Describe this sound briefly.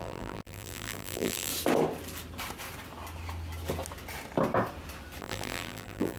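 Sharp clanks and knocks of kitchen handling at a countertop electric oven, metal and dishware knocking against each other.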